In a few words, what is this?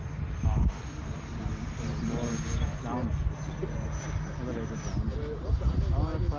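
ducted fan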